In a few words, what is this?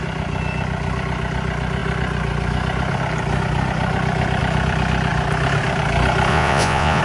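jeep engine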